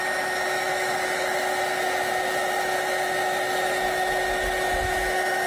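Hot-air drying tool blowing steadily with a constant whine, drying paint on a craft piece.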